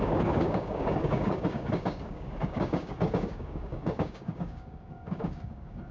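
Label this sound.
crossing bell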